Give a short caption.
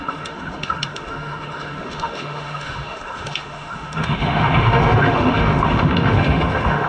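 A scuba diver's regulator breathing underwater.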